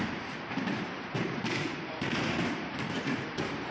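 Hands, feet and bodies of several people landing on judo tatami mats during flips and rolls: about ten sharp, irregular thuds and slaps that echo in a large hall.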